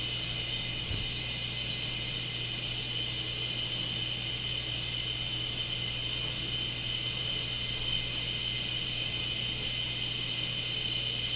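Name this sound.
machine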